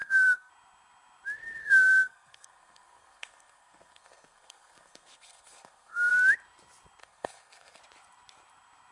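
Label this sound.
whistling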